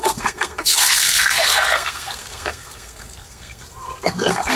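A few clicks, then water pouring and splashing out of a 5-gallon wet/dry shop vac tub for about a second and a half, followed by a few soft knocks near the end.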